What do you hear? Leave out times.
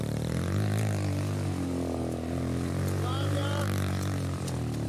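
Sport quad's engine revving up and down as the quad is slid round in tight circles on loose dirt.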